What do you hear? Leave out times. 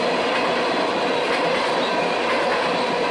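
Freight train of tank cars rolling past: the steady clatter and rumble of steel wheels on rail, with faint steady ringing tones from the wheels and rail running through it.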